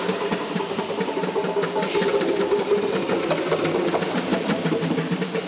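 Ensemble of African hand drums, djembes and tall barrel drums, playing a fast, dense rhythm of rapid strokes.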